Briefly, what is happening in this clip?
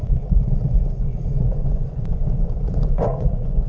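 Steady low outdoor rumble.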